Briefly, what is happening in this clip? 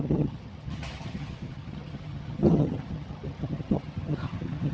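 Wind buffeting the camera microphone in irregular low gusts.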